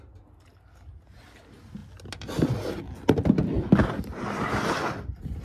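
A plastic storage bin being slid and shifted across a pickup truck's ribbed plastic bed: scraping with several sharp knocks, starting about one and a half seconds in.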